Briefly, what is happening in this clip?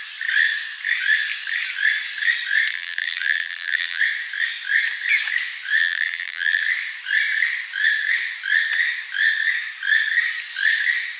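Keel-billed toucan calling.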